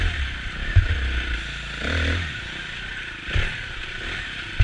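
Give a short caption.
KTM 350 EXC-F enduro bike's single-cylinder four-stroke engine, heard from the rider's helmet, with the throttle opened and shut again and again over rough trail. Sharp knocks and clatter from the bike hitting bumps and ruts, over a steady rush of wind.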